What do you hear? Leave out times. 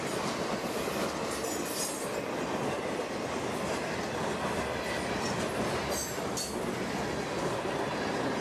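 Freight train cars rolling steadily past on the track, the continuous noise of wheels on rail.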